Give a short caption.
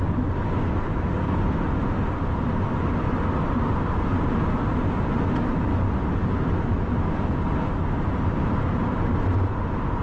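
Lorry driving on the motorway.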